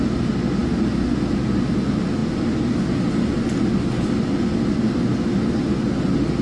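Steady low rumble inside the passenger coach of a Metrolink commuter train rolling along the line.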